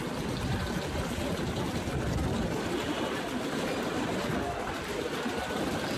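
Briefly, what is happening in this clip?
Steady, rushing background noise of a busy covered pedestrian concourse, with no clear voices or distinct events.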